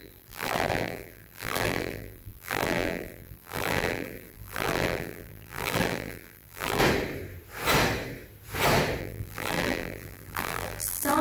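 About a dozen karate straight punches (chokutsuki) thrown one after another, about one a second, each marked by a sharp, forceful breath out from the stomach and the snap of the gi.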